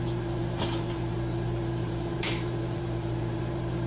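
Oster microwave oven running with a steady low hum, heating marshmallow Peeps packed in a plastic bottle. A single sharp click sounds about two and a half seconds in, with fainter ticks around the one-second mark.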